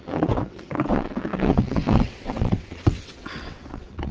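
Repeated footsteps trudging through deep fresh snow on a wooden deck, each step a short, uneven swish with a low thud.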